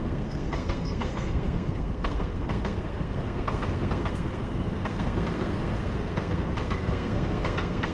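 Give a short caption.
A train running past close by: a loud, steady rumble with many sharp clicks scattered through it.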